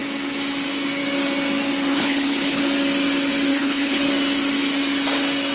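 Roborock S4 robot vacuum running at full power on tile: a steady motor hum over an even fan hiss.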